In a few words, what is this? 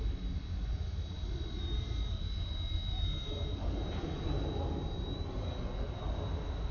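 RC helicopter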